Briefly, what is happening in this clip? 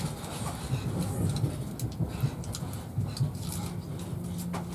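Ride noise inside a coach of an InterCity 125 (Class 43 HST) pulling away: a steady low rumble of wheels on rail.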